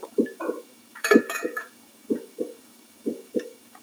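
Recorded heartbeat played back faintly over speakers: a steady lub-dub double thump about once a second. A short burst of sharp clicks and rustle, the loudest moment, comes about a second in.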